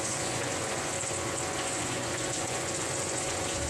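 A pause in a church sanctuary: steady low room hum, with faint rustles and clicks of Bible pages being turned to the passage.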